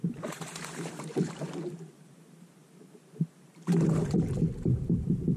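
Water sounds and knocks around a fishing kayak: scattered splashes and bumps, a short lull, then a louder run of knocks and splashing from about three and a half seconds in.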